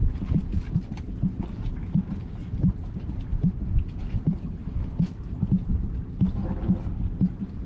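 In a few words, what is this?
knocks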